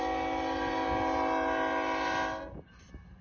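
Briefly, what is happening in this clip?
Multi-chime air horn of a BNSF GE ES44C4 locomotive leading a double-stack freight train.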